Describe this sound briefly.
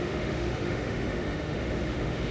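Cargo crane machinery running steadily as it hoists a grab loaded with grain: a continuous hum with two steady whining tones, one low and one high.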